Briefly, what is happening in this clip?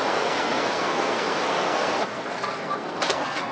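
Shallow river water running over stones, a steady rushing.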